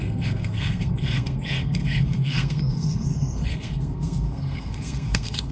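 Traxxas TRX-4M 1/18-scale RC crawler climbing: its electric motor and gears make a steady low hum that swells about one and a half to two and a half seconds in, while the tyres and chassis scrape and click over roots many times.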